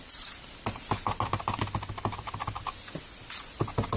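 Rapid light taps of an acrylic stamp block against an ink pad, inking a rubber stamp, in two quick runs: one starting about a second in and another near the end.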